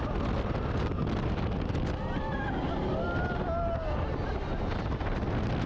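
Wind rushing over the microphone of an open ride vehicle travelling fast along its track, with a steady low rumble. Riders yell a few times in the middle.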